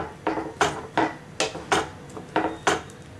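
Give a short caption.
Wooden spatula stirring thick curry in a metal pan, knocking and scraping against the pan's sides and base in quick irregular runs of clacks.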